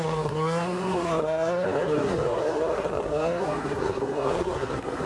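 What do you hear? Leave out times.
Snowmobile engine running at low throttle as the sled carves slow turns in the snow.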